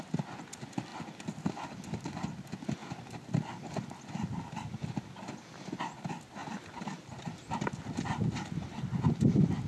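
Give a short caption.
Hoofbeats of a Dutch Warmblood gelding at trot and canter on arena sand, a soft irregular clip-clop.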